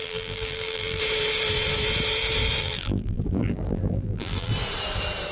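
Cordless drill-driver driving screws through a steel roof-hook base plate into a wooden rafter: a steady motor whine in two runs, with a break of about a second around the middle.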